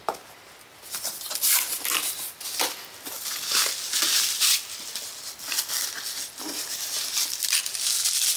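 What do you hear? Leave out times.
Bubble wrap and plastic packaging bags being handled, crumpled and pulled open.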